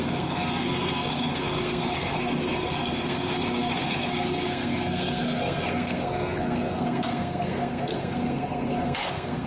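Electric pipe threading machine running steadily while its die head cuts a thread on a steel pipe, a constant motor and gear hum. Three sharp clicks come in the last few seconds, the last the loudest.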